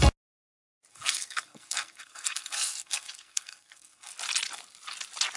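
Close, irregular crinkly and sticky crackling from fingers handling a doll's foot coated in a glittery pink material. It starts about a second in and comes in short clusters.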